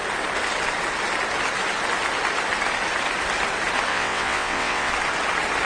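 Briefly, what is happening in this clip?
Audience applauding steadily in a concert hall after an orchestral and choral performance.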